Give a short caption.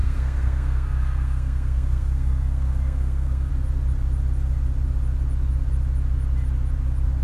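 Vehicle engine idling with a steady low hum.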